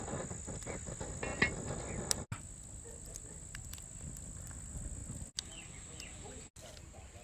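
Insects trilling steadily in a high, thin tone, with a few sharp knocks and clicks in the first two seconds or so and a low rumble underneath. The sound cuts out for an instant a few times.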